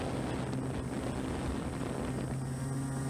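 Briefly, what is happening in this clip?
Onboard sound of a radio-controlled model aircraft's motor and propeller.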